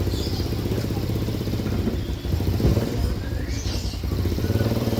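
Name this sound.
motorcycle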